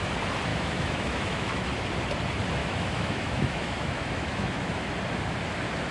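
Steady rushing wash of floodwater churned by a car driving slowly through a flooded street, heard from inside the car, with a couple of brief low thumps.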